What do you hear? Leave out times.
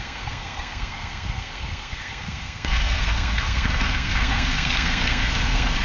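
Wind rushing over the microphone of a camera riding along on a road bike.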